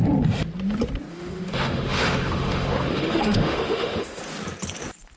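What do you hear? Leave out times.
Kayak moving over open water: water splashing at the hull with knocks and clicks of gear on deck.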